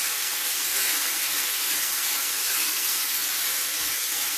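Minced beef and onion sizzling in a frying pan: a steady hiss.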